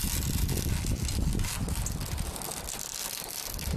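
Irregular crunching and crackling as a strip of old polyurethane window-bonding adhesive, full of broken safety-glass fragments, is pulled away from the window frame, the glass bits grinding and breaking off as the bead tears free.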